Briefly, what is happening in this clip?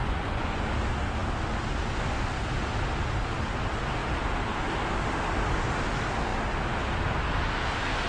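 Car driving on a wet road: steady tyre hiss over a low rumble.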